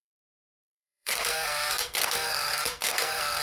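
A small mechanism whirring in three short runs of under a second each, a slightly wavering whine broken by sharp clicks between the runs. It starts about a second in.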